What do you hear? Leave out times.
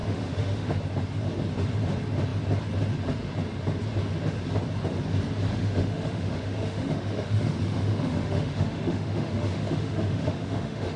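Diesel-hauled passenger train running: a steady low drone with wheel rumble on the rails.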